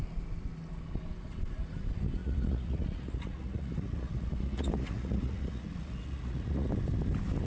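Wind buffeting the microphone over the steady low hum of a small boat's outboard motor, with a sharp click about four and a half seconds in.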